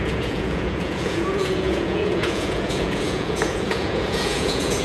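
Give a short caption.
New York City subway train running on the tracks below, a steady rumble and clatter of wheels on rail.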